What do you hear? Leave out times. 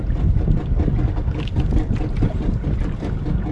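A small outrigger fishing boat's engine running steadily, a constant hum over a low rumble.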